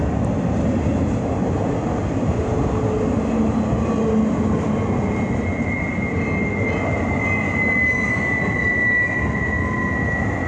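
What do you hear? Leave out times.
CN double-stack intermodal freight train's container well cars rolling past on curved track, a steady rumble and clatter of wheels on rail.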